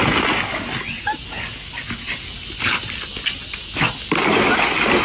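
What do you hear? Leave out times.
A dog splashing in a plastic kiddie pool full of foamy soap water, in irregular bursts of sloshing and slapping water.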